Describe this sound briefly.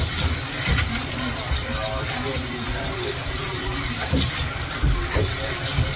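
Water running from a bathroom sink tap into the basin during scrubbing.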